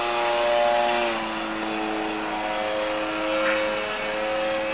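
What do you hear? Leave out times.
Multiplex Mentor RC model plane's electric motor and propeller whining as it flies overhead.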